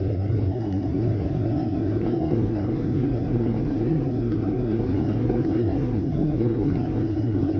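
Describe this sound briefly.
Engine of a Hallett long-deck boat running under way, with rushing water and wind.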